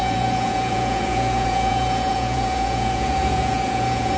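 CNC lathe machinery running steadily: a constant high-pitched whine over a low hum, the hum shifting slightly about three seconds in.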